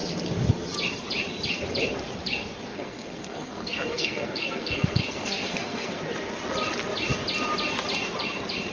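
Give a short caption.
Bird calls.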